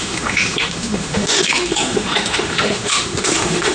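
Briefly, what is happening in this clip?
Close-miked wet chewing and lip smacking of ribeye steak, a fast, irregular run of small mouth clicks.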